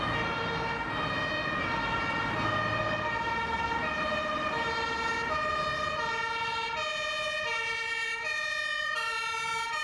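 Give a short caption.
Fire engine's two-tone siren, a high and a low tone alternating steadily, as the truck approaches.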